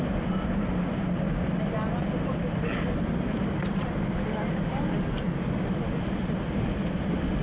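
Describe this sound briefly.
Steady outdoor city ambience: traffic noise with people's voices in the background, and a few faint scattered ticks.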